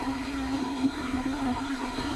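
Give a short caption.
JGAurora A5 3D printer printing: its stepper motors whine in short tones that rise and fall as the print head moves, over a steady hum. It has resumed the print where it left off after being unplugged and plugged back in.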